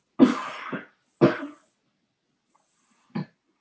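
A person coughing twice, about a second apart, followed by a short, fainter sound near the end.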